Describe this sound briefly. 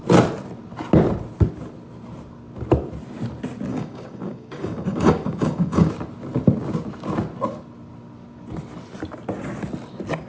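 Cardboard shipping box being opened by hand: packing tape being cut and torn, and the cardboard flaps scraping and rustling, in irregular bursts with sharp clicks.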